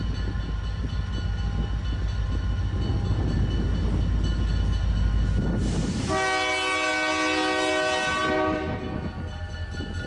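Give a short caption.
EMD GP30 diesel locomotive approaching with a low engine rumble.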